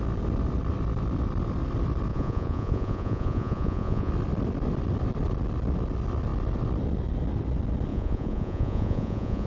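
Motorcycle riding at around 100 km/h: steady engine and road noise under heavy wind rush on the microphone, with a steady whine that drops away about seven seconds in.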